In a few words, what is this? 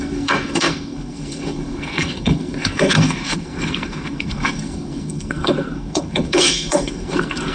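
handling noise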